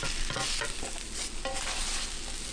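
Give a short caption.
Egg-white omelet sizzling faintly in a frying pan just off the heat.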